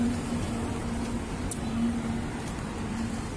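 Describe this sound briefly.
Street ambience: a steady low rumble of road traffic with faint voices in the background.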